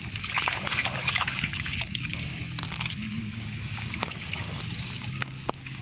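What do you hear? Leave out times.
Hands splashing and sloshing in shallow water among weeds, groping underneath for freshwater snails.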